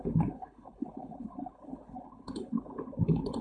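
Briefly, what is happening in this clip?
Computer mouse and keyboard clicking at irregular intervals, over faint low background noise.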